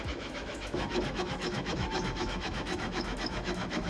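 A hand tool rasping through wood in quick, steady strokes.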